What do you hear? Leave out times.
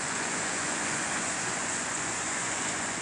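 Ocean surf breaking and washing up the beach, a steady rush of white water.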